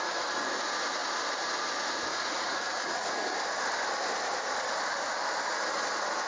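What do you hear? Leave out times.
Shop vacuum running steadily with a thin high whine, its hose worked inside a sheet-metal squirrel-cage blower housing.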